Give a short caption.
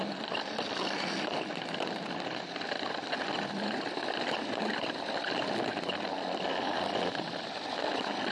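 Battery-powered Plarail toy train running along plastic track.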